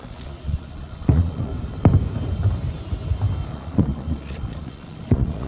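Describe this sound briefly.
Distant aerial firework shells bursting: about six deep booms at irregular intervals, each echoing briefly, over a continuous low rumble from the display.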